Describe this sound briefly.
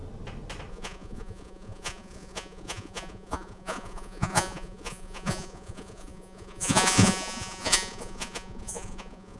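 Irregular metal clicks, clinks and rattles of screws, screwdriver and fan hardware as a ceiling fan's blades and motor housing are taken down.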